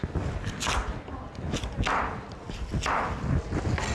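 A chef's knife chopping through a skin-on sweet potato onto a cutting board while dicing it into small cubes: three sharp strikes about a second apart, with a few lighter knocks between them.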